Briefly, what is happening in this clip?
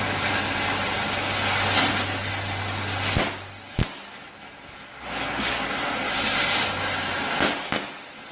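Oxy-fuel cutting torch hissing steadily as it cuts through the steel bumper mounts of a pickup frame.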